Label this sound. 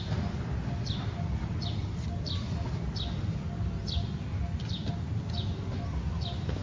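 chirping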